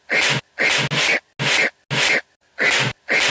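A man's voice making short, breathy, hissing vocal bursts, about eight in a row, each cut off abruptly into dead silence by the editing, like a stuttering looped edit.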